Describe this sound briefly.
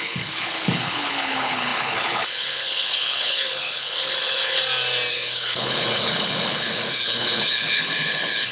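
Abrasive cut-off chop saw cutting steel, its motor and wheel running steadily.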